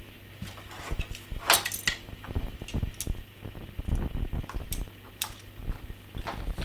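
Light knocks, clicks and a few metallic clinks as a flat door feed-through network cable is handled and pressed into place against a door frame beside its metal hinge, over a low steady hum. The loudest is a ringing clink about one and a half seconds in.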